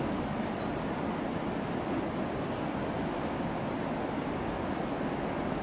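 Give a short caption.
Steady rushing outdoor noise at an even level.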